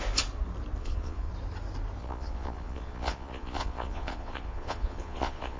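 Close-up chewing of a mouthful of spicy long-bean salad, with wet mouth clicks and small crunches at irregular moments. Near the middle there are faint crackles as a boiled egg's shell is peeled by hand.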